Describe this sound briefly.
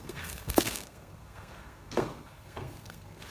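Handling noise from a sneaker being turned over in the hand above a cardboard shoebox: scattered knocks and rustles.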